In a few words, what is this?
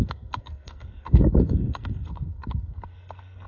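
horse hooves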